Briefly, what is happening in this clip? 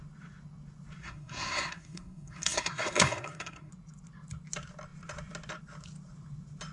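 Close handling of fishing line and a metal snap while a knot is tied and pulled tight with fishing pliers: short scraping rustles and small metallic clicks.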